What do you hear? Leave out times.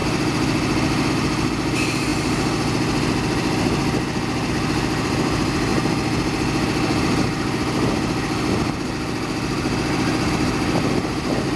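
Norfolk Southern AC44C6M locomotive's GE V16 diesel idling with a steady low drone, while a train of tank cars rolls past on the next track.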